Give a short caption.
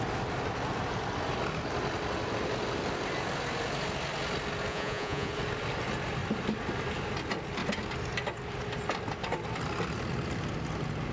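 Tractor engines running steadily on a pulling track.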